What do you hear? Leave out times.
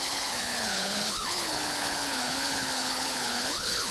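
Brushless motors and propellers of a CineLog35 FPV cinewhoop drone buzzing in flight over a hiss of rushing air, the whine rising and falling continuously with throttle.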